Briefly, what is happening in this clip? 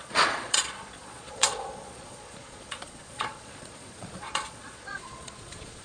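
Twigs burning in a small stainless-steel wood-burning camp stove, crackling with irregular sharp pops and snaps.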